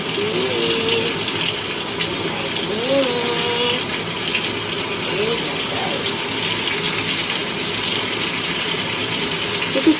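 Floured fillets frying in hot oil in a frying pan: a steady sizzle.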